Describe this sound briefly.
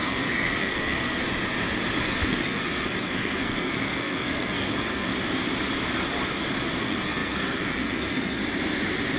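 Steady noise of a C-130 Hercules's turboprop engines in flight, with air rushing into the cargo hold through the open rear ramp.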